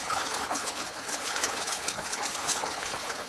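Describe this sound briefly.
Tube ice machine harvesting: clear ice tubes clatter continuously into a plastic tub in a dense, irregular patter of small clicks, over the steady running of the machine.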